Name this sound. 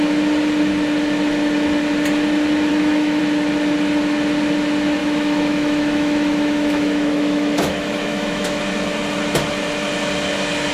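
welder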